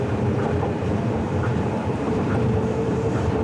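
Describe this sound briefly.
Inside a Tokyo Monorail car running at speed: the steady rumble of the rubber-tyred train on its concrete beam.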